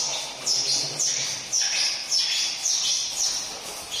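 A bird chirping: a string of high calls, each sliding quickly downward in pitch, about two a second.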